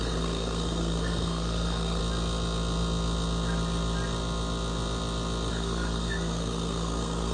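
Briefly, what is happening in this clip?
SPT countertop dishwasher running a cycle, its pump motor humming steadily.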